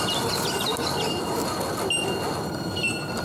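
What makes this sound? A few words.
RC truck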